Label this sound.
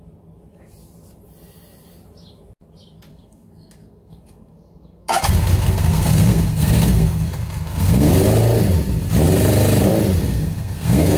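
motorcycle engine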